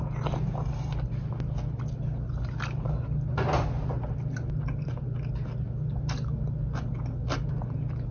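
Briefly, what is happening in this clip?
Someone chewing and biting crunchy food close to the microphone, small crunches scattered irregularly throughout, over a steady low hum.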